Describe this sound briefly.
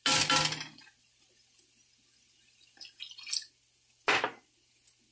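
Wooden spatula stirring and scraping thick masala paste in a nonstick frying pan, in many short strokes.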